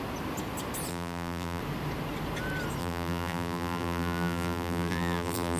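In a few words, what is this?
ambience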